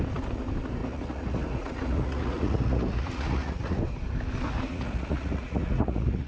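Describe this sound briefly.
Wind buffeting an action camera's microphone as a mountain bike rides dirt singletrack, with knocks and rattles from the bike over bumps.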